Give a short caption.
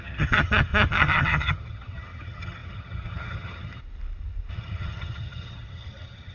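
Wind buffeting the camera's microphone as a skier moves downhill, over a hiss of skis on snow.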